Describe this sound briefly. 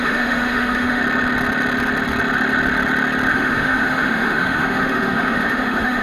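Onboard Mr. RC Sound V4.1 sound system playing a simulated P-51 Mustang engine start through the model's external speakers.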